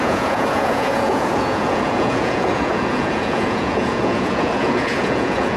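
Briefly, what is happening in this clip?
Freight train cars rolling past at a steady speed: tank cars, a boxcar and a centerbeam flatcar, their steel wheels running on the rails at an even, loud level.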